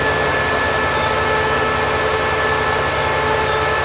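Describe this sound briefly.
Diesel-electric locomotive standing with its engine idling: a steady low engine hum with a steady high whine on top.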